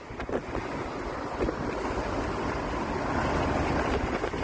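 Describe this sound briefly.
Wind buffeting the microphone, a steady low rumble, over road traffic noise from a car at a junction.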